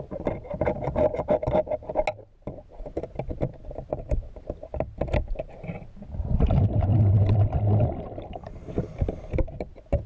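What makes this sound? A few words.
diver bubbles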